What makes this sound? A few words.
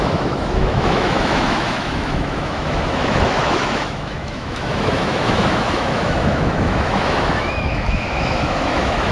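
waves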